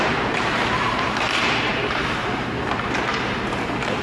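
Ice hockey play in a rink: several sharp clacks of sticks and puck, the loudest right at the start, over a steady echoing arena noise.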